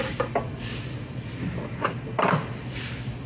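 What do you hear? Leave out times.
Metal clinks and knocks of 4L60E transmission parts being handled and seated by hand at the front of the case.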